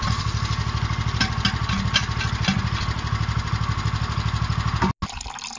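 A small motor runs steadily with a rapid low pulsing and a constant whine, and a few sharp metal clinks sound about one and a half seconds in as grapes are tipped from a steel bucket into the press. After a sudden cut, a quieter hiss with faint trickling of liquid remains.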